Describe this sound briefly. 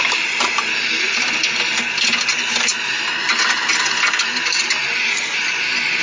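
Handheld butane blowtorch hissing steadily while a metal scraper scrapes heat-softened underseal off a car's underbody, in frequent irregular scrapes and clicks.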